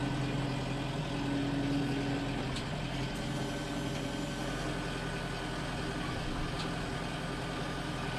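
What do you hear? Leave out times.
Loader tractor's engine running steadily under load, heard from inside the cab, with a higher whine that comes and goes as the front-end loader works.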